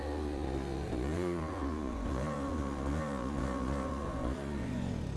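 Bajaj Dominar 250's single-cylinder engine being revved in short throttle blips while the bike stands still, the pitch rising and falling about twice a second.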